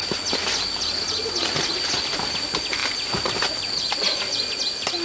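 Small birds chirping amid scattered clicks and rustles, over a steady high-pitched tone.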